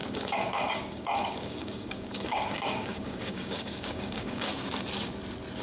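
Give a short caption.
Knife cutting through the crisp baked pastry crust of a pie.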